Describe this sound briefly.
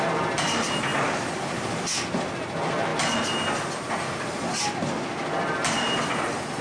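Forge shop machinery running steadily.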